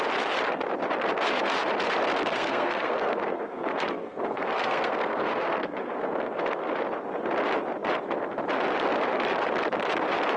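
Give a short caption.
Wind buffeting the microphone.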